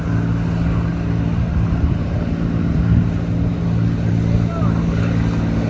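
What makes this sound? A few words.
boat engine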